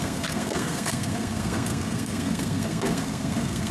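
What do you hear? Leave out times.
Heavy snowfall of very large flakes, about half-dollar size, landing with scattered sharp ticks over a steady low background noise.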